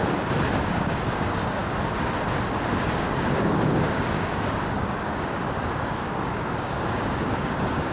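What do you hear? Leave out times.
Small motorcycle being ridden at steady speed, its engine and road and wind noise blending into a continuous rush on the rider's camera microphone.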